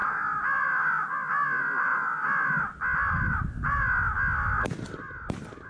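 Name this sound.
crow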